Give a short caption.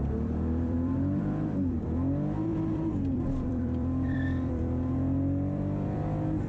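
VW Golf Mk2's VR6 engine and exhaust, heard from inside the cabin. The engine note falls as the car slows for a turn.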